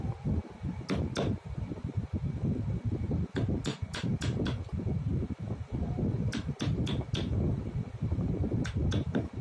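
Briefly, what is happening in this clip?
A wood chisel being struck with a hammer.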